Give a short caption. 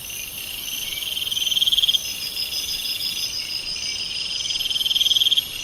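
Insects calling.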